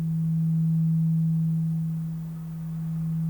Rue Jean Jaurès, Haspres, France - Haspres - Département du Nord - église St Hugues et St Achere - Tintements.
Haspres - Département du Nord
église St Hugues et St Achere
Tintements.
France métropolitaine, France, 19 April